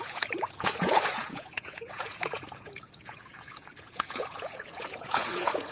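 Water trickling and splashing in irregular bursts, with the loudest splashes about a second in and about five and a half seconds in.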